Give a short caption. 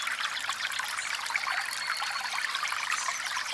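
Rainforest water ambience: a dense, steady hiss of falling water with faint short chirps.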